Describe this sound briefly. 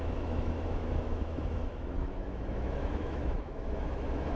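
Triumph Tiger Explorer 1200's three-cylinder engine running at road speed, heard from on board with wind rushing over the microphone.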